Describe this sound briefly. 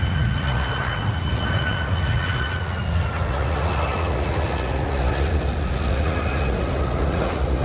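Boeing 757's twin Rolls-Royce RB211 turbofans on final approach with the gear down.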